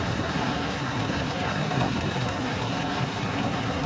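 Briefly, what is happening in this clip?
Scania R580's DC16 V8 diesel engine idling steadily, heard up close in the open engine bay.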